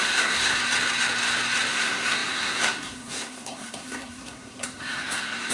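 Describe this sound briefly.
Vertical milling machine cutting metal.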